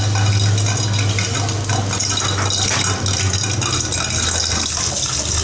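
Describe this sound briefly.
Raw chicken pieces sizzling in hot oil in a karahi as they are dropped in.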